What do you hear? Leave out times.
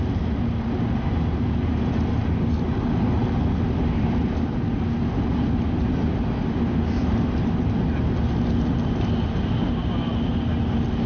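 Steady running noise inside an E5 series Shinkansen car travelling at speed: a continuous rumble and rush with a low hum.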